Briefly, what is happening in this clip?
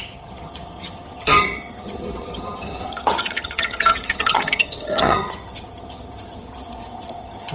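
Glass canning jar and stainless saucepan being handled: a few sharp clinks and knocks, one of them ringing briefly.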